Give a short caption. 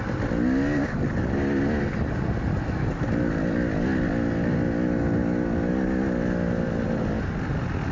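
Enduro dirt bike's engine under way, heard close from the rider's helmet: the revs rise and fall again and again as the throttle is worked on a dirt trail.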